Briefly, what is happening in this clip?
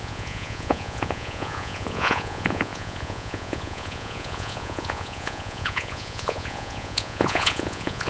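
Water splashing and sloshing as live fish are scooped out of a net with plastic scoops and tipped into a plastic basin, in scattered short splashes and knocks.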